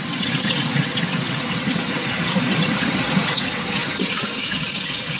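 Kitchen faucet running at full flow through a stainless steel mesh fuel filter, the water splashing into a stainless steel sink. About four seconds in, the splashing turns louder and hissier as the bare stream falls straight into the sink.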